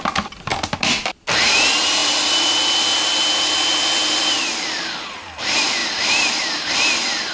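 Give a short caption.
Food processor blending a liquid chili-and-broth mixture, after sharp clicks and knocks as the bowl and lid are fitted.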